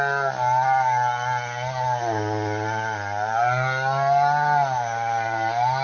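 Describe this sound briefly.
A Stihl 070, a big two-stroke chainsaw, running under load as it cuts lengthwise into a waru (sea hibiscus) log, its engine note rising and falling as the chain bogs and frees in the cut.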